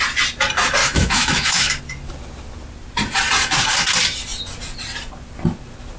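Wide bristle brush scrubbing oil paint across a stretched canvas in quick short strokes, fluffing up clouds, in two spells of a second or two each.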